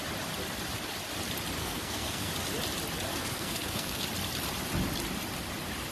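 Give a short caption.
Heavy hurricane rain falling steadily onto pavement and trees.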